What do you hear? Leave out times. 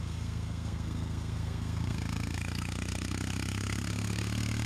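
Kawasaki W800 Street's air-cooled 773 cc parallel-twin running through its stock exhaust while being ridden at low revs, around 2,000 rpm: a steady, deep exhaust note whose tone steps up or down a few times, with a few stretches of added higher rushing noise.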